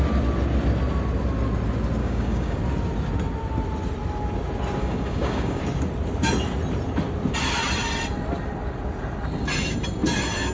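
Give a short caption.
Diesel locomotive rolling slowly past at close range.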